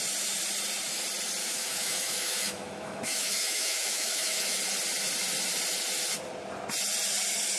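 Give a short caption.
Single-shaft adhesive tape roll cutting machine: its circular blade slicing through a spinning jumbo tape roll with a steady high hiss over a motor hum.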